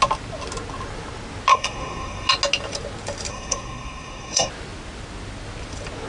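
Small hand socket ratchet clicking, with metal tool clinks, in short scattered bursts as bolts are worked loose. There is a quick run of clicks a little past two seconds in and the sharpest single click a couple of seconds later.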